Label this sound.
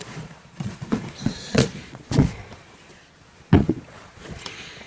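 tissue paper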